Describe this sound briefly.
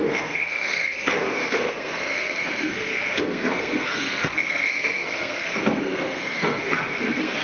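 Several small electric radio-controlled ministox cars racing together: a high motor whine that wavers up and down as they speed up and slow for the bends, with frequent sharp clicks and knocks of cars striking the barriers and each other.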